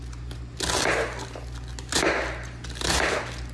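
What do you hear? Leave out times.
Kitchen knife slicing cabbage on a plastic cutting board: a crisp crunch ending in a knock against the board with each cut.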